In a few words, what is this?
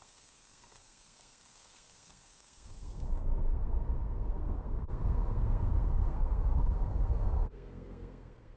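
frying pan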